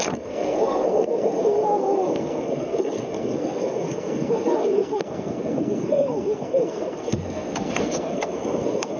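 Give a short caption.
Sea surf sloshing and gurgling against a camera held at the waterline, a steady, muffled churn of breaking waves and foam.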